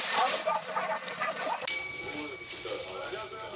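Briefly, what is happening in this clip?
Low, wavering chatter-like sounds.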